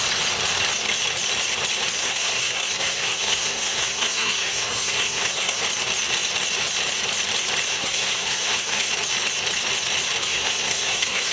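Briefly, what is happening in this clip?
Italian-made bottling-line machinery running with a steady mechanical drone and a high whine.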